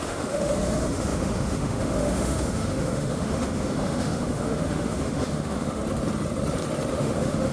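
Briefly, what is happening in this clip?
Predator 6.5 hp single-cylinder four-stroke engine on a drift trike running while riding.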